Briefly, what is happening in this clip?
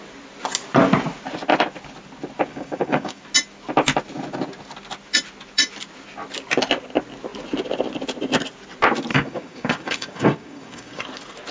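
Irregular metallic clicks, clinks and taps from a screwdriver and small parts against the open metal handle housing of a vintage Shinko right-angle drill as its switch and wiring are taken out.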